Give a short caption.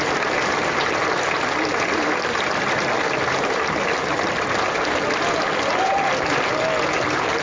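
Large audience applauding steadily, the clapping holding an even level throughout.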